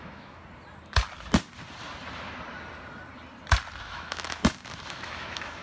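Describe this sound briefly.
Fireworks going off: about a dozen sharp bangs of aerial shells, several in quick pairs, over a continuous crackling from the bursts.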